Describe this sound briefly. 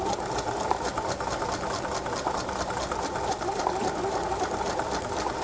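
Sewing machine stitching a seam through pieced quilt fabric.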